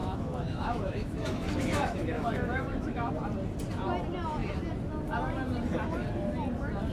neoscenes: Sky Harbor airport baggage claim
AZ, USA